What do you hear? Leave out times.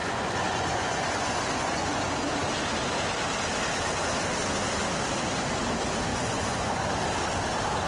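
A freight train passing at speed.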